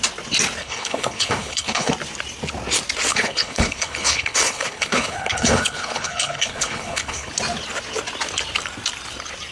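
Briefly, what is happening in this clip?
Close-up eating sounds: chopsticks clicking against the bowl and chewing, in many short irregular clicks.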